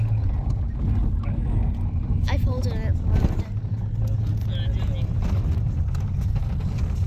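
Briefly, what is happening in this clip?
Vehicle driving along a rough dirt road, heard from inside: a steady low rumble of engine and road noise, with people's voices now and then.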